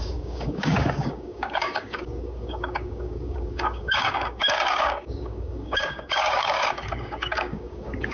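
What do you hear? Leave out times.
Plastic toy police cars and ambulances clicking and clattering against each other as they are handled in a cardboard box, with a few short scrapes.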